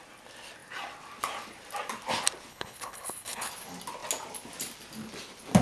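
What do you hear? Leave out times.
A Weimaraner and a Vizsla play-fighting: irregular scuffling and short dog vocal sounds.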